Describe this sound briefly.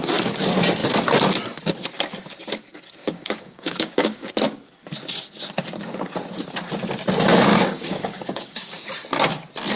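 Irregular clicks, knocks and rubbing of hands fumbling a power cord into its fitting on a Festool CT22 dust extractor.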